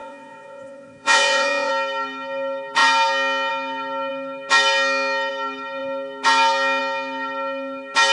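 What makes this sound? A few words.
church bell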